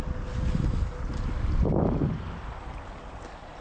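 Wind buffeting the microphone, a low rumble that swells about two seconds in and eases off toward the end.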